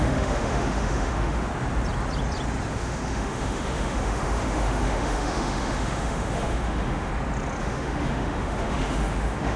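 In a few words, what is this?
engine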